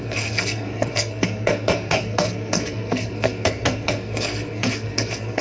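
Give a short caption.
Pastry blender cutting cold margarine into flour in a mixing bowl: many irregular clicks and scrapes as the blades strike and drag through the mixture and against the bowl. This is the stage of working the fat into pea-sized pieces for pie crust.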